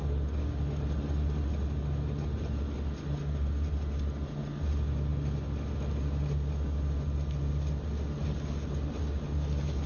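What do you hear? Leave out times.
Zero-turn riding mower engine running steadily at mowing speed, a loud, even drone.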